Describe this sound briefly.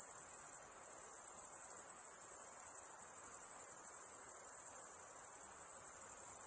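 A dense chorus of night insects: a steady, high-pitched shrill that runs on without a break.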